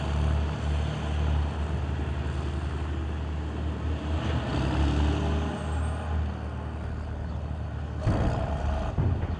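Heavy wheel loader engine running with a steady low drone and a short rising whine partway through as the bucket lifts. Near the end come two sharp thuds about a second apart as the bucket tips its load into a dump truck's bed.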